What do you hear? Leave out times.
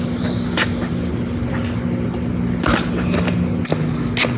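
Footsteps on grass close to the microphone: a few irregular soft knocks.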